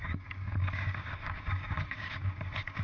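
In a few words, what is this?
snowmobile engine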